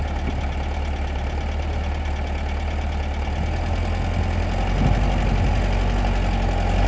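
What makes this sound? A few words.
car engine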